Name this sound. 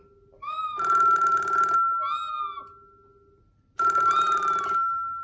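telephone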